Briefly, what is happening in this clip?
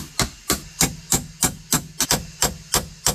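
Hammering on wood.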